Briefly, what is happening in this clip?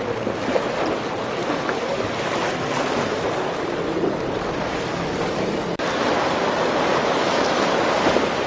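Rough inlet water and wind.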